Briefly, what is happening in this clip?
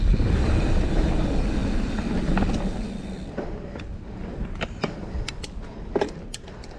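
Giant Trance mountain bike rolling fast down a dirt singletrack: a steady rumble of the knobby tyres on the trail, with many sharp clicks and rattles from the bike over bumps.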